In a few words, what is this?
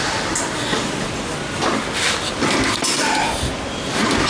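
motorcycle engine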